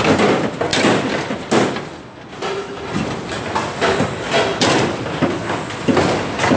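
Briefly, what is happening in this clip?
Building-site work noise.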